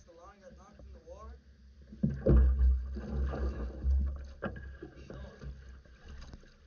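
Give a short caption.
A hooked alligator thrashing and splashing in the water against the side of a flat-bottom boat.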